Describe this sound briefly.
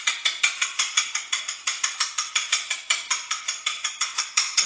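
A metal fork beating eggs in a glass bowl.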